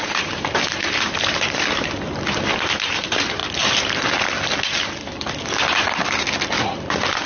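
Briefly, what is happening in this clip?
Black bubble-wrap parcel packaging rustling and crinkling with many small irregular clicks as it is cut with scissors and pulled apart by hand.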